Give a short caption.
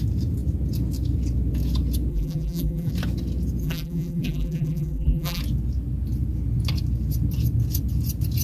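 Clear plastic fork scraping and clicking against a bowl of macaroni and cheese, with chewing, in many short irregular clicks over a steady low hum.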